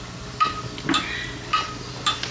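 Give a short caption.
Pendulum movement of a 1970s Silco chime wall clock ticking steadily, a regular tick-tock.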